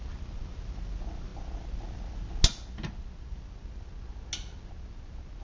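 A low steady room hum, broken by a sharp click about two and a half seconds in, a fainter click just after it, and another small click near the end.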